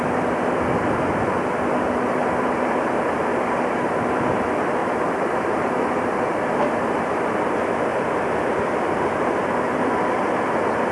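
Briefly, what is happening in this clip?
Steady drone of heavy machinery with a constant hum running through it.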